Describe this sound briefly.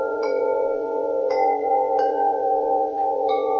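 Chimes ringing over a held drone of several overlapping tones.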